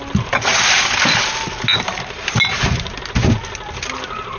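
Goods being handled and moved about on a store shelf: plastic packaging rustling in the first second or so, a few dull knocks, and two short light clinks about two seconds in.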